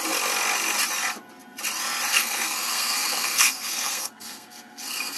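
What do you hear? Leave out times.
Makita DDF485 cordless drill boring into a hardwood block with a cone-shaped bit, the motor running under load as the bit cuts wood. It drills in three runs.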